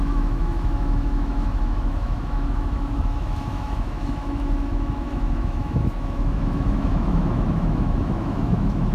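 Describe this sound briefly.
Steady machinery hum of the berthed Shin Nihonkai Ferry Lavender, its running engines or generators giving a low rumble with a few held tones.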